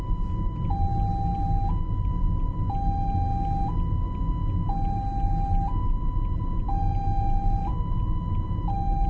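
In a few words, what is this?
ambulance siren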